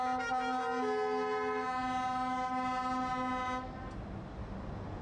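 Multi-tone truck air horns sounding long held chords, changing note a few times, then cutting off sharply about four seconds in, leaving the hiss of passing traffic.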